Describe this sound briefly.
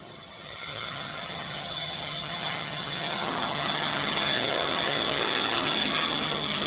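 Twin-engine jet airliner taking off at full thrust and climbing low overhead.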